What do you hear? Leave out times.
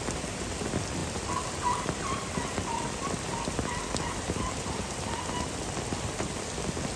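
Heavy rain pouring down steadily on surfaces.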